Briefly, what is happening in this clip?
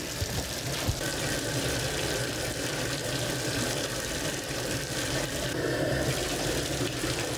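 Bathtub tap running steadily into the tub while a French bulldog is washed.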